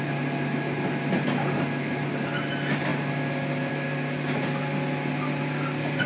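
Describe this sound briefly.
Running sound inside a 103 series electric train's motor car (KuMoHa 103-1512) moving along the line: a steady low hum from the motors and gears over wheel and track noise.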